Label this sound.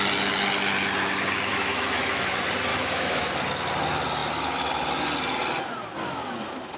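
tractor engine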